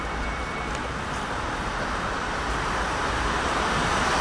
Rijeka, Croatia - Book Caffe Living Room